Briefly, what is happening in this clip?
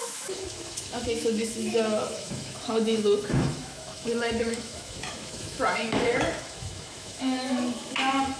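People talking over shrimp sizzling in oil in a wok, with a few knocks of utensils against pans.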